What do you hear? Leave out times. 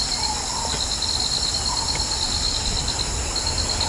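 Insects chirping in a steady, pulsing chorus.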